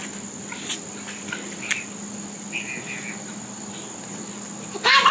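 Insects, crickets by their sound, trilling steadily in a faint high thin tone, with a few faint distant chirps and ticks. About five seconds in, a loud cry with a bending pitch breaks in suddenly.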